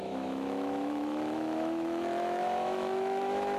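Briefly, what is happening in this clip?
Ford 289 Windsor V8 of a 1964 Mustang race car at full throttle, heard from inside the cabin.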